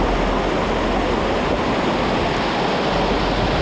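Rushing water of a waterfall cascade, a loud, steady wash of noise with no breaks.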